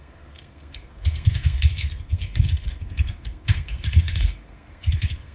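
Computer keyboard typing: a quick run of keystrokes starting about half a second in, then a short pause and a few more keystrokes near the end.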